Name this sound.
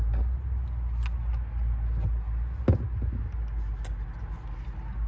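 chainsaw parts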